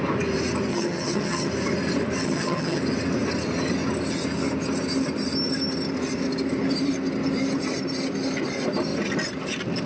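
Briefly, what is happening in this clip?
Tata Hitachi Zaxis 220LC-M crawler excavator's diesel engine running steadily close by, a constant drone with a clear humming tone, with light clicks and rattles throughout.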